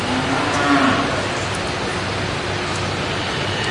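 A heifer moos once, a call of about a second that rises a little in pitch and falls away, over a steady background hum.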